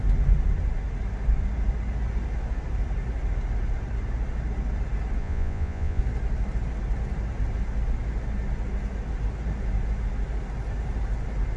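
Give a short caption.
A car being driven.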